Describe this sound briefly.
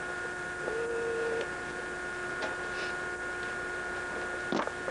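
Steady electrical hum of several pitches.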